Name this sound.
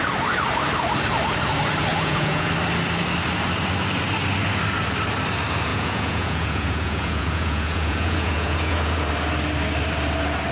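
bus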